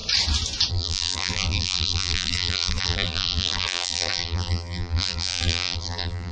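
Crinkling of a hockey-card pack's wrapper and rustling of cards being handled, in quick irregular crackles that thin out about six seconds in.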